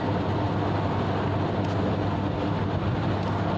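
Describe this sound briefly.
Steady low mechanical hum of running machinery, an unchanging drone, with a few faint clicks over it.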